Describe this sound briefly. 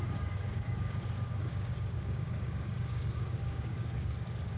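CN manifest freight train rolling past, its cars rumbling steadily on the rails.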